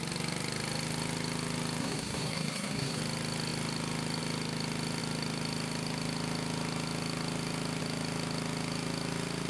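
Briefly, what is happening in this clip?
Cold start of a 1962 Snow Bird S-262 snowblower's small gasoline engine, frozen up from sitting in an unheated shed: irregular clicks and knocks from the starting attempt.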